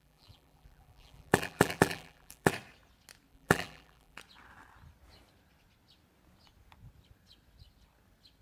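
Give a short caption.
Paintball markers firing.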